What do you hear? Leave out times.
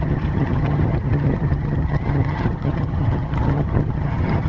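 Strong wind buffeting the camera microphone under an open parachute canopy: a loud, steady rushing roar heaviest in the low end.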